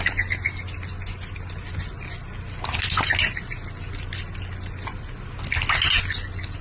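Water splashing and dripping in a large stainless-steel bowl as a duck dabbles its bill in it and a cat drinks from it. The splashing comes in three short bursts about three seconds apart, with quieter dribbles between.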